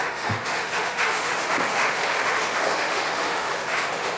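Audience applauding: many hands clapping, building quickly and fading near the end.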